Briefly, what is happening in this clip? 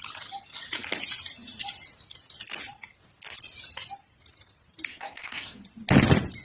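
Dry peanut plants rustling and crackling in irregular bursts as they are pulled and handled by hand.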